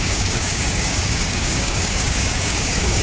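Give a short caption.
Steady hissing background noise with a low rumble underneath, even throughout, with no distinct knocks or calls.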